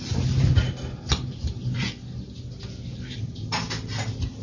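Metal spoon clinking and scraping in a black wok as grilled chicken pieces are stirred into a thick ground-spice sauce, with a sharp knock at the start and a couple more later.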